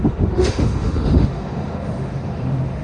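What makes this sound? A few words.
voice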